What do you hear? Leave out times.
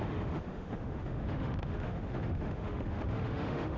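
Wind rushing and buffeting over the microphone of a phone carried on a moving motorcycle, mixed with the motorcycle running at road speed.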